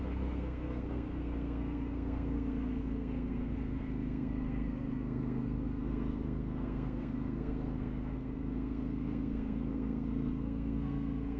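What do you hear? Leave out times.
Motorcycle engine running steadily at cruising speed, heard on board with steady wind and road noise.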